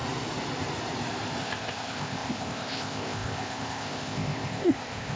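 Steady rush of water from a small weir waterfall and fast river current, with a faint click near one and a half seconds in and a short, louder blip about four and a half seconds in.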